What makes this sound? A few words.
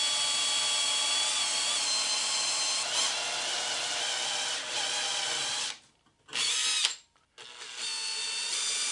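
power drill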